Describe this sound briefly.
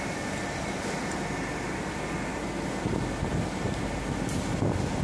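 Steady drone of factory machinery and ventilation in a plastic lens injection-moulding workshop, with a faint steady whine over it.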